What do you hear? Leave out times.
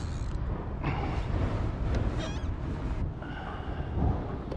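Wind buffeting the microphone on open water, a steady low rumble throughout.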